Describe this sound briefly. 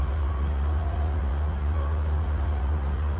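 Steady cabin noise of an Airbus A320-200 in flight: the rush of engines and airflow heard from a window seat.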